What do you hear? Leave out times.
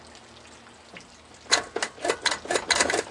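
Cold start of a 1982 Dodge Power Ram's 360 V8 with a Carter Thermo-Quad four-barrel carburetor, after it has sat for about a month.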